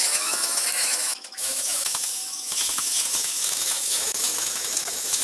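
Bricklaying sounds: a steel trowel scraping and spreading mortar on bricks, with small taps and clicks as bricks are set, and a brief break just before one and a half seconds in.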